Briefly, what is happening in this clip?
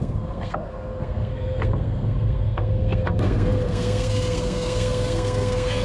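Farm machinery engine running steadily with a whining tone, over scattered clicks and rattles as the rye is unloaded.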